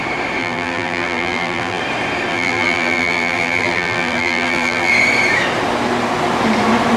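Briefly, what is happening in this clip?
Northern Class 195 diesel multiple unit pulling into a platform and braking. A steady rumble grows slowly louder as the train draws alongside.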